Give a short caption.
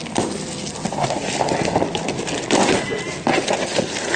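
Plastic courier mailer bag crinkling and rustling as it is opened and a cardboard box is worked out of it, with many sharp crackles and a few louder snaps.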